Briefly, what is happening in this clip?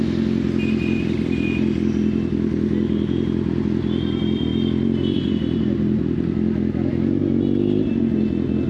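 Kawasaki Z800 inline-four motorcycle engine running at low speed, heard from the rider's seat.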